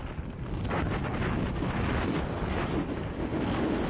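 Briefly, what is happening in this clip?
Wind buffeting the camera microphone over the rumble and rattle of a mountain bike descending rocky singletrack and gravel, with frequent sharp knocks from the tyres and frame hitting stones.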